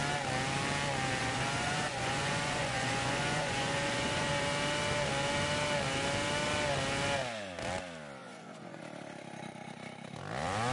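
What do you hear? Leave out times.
STIHL chainsaw ripping a merbau hardwood log lengthwise.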